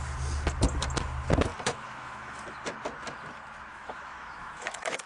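Wooden table top and leg knocking and sliding as they are fitted together, a scatter of sharp knocks and clicks. A low rumble underneath stops about one and a half seconds in.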